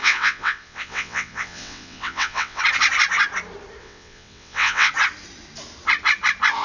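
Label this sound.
myna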